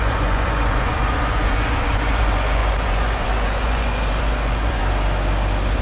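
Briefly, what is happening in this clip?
Diesel engines of parked Peterbilt semi trucks idling, a steady low idle with a hiss above it that doesn't change.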